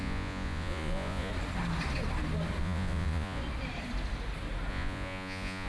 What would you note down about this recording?
Environmental sounds, Traffic Sound, Birds, Voice chat between elderly